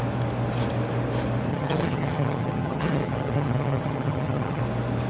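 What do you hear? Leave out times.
Window air conditioner running with a steady hum and hiss, with a few soft knocks and rustles as the phone is handled.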